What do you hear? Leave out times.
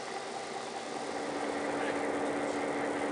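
Diesel locomotive engine idling.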